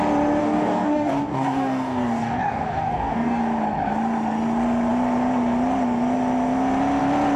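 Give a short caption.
Dirt-track late model race car's V8 engine at racing speed, heard from inside the cockpit. Its pitch climbs along each straight and drops off sharply into each turn, again and again.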